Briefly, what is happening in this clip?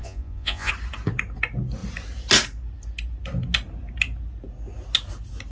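Plastic janggi pieces clicking on a wooden board as a piece is picked up and moved: light scattered clicks.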